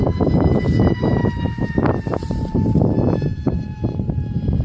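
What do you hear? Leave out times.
High-pitched whine of an electric RC plane's motor and propeller on a 4S battery flying overhead.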